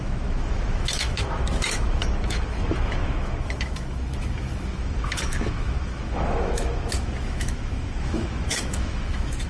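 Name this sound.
metal parts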